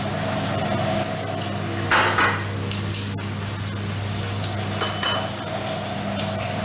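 Chopsticks and spoons clinking against porcelain bowls and plates while eating, with a louder clatter about two seconds in and a ringing clink a few seconds later. Under it, the steady hum of electric fans.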